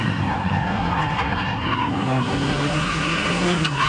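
Nissan 240SX (S14) drifting on wet asphalt: the engine revs fall and rise as the driver works the throttle, over a constant hiss of tyres scrubbing and spraying water. The car gets louder about three and a half seconds in as it swings close.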